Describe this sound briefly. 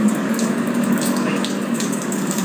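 A man urinating onto a bare floor: a steady splashing stream of liquid.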